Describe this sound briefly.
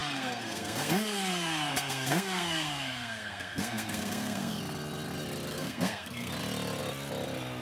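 Single-cylinder two-stroke engine of a 2003 Suzuki RM125 motocross bike being ridden hard.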